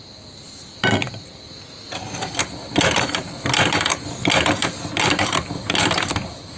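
Hand-cranked cast-metal meat grinder being turned with toothpaste in the hopper: a single knock about half a second in, then a rhythmic mechanical grinding, about one and a half pulses a second, as the auger draws the paste down.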